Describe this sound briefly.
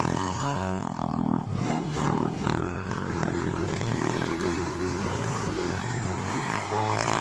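Sport quad engines, Honda 400EX and 300EX four-stroke singles, racing round a dirt track. The nearest one revs up and eases off again and again, rising and falling in pitch as it passes close, while others run farther off.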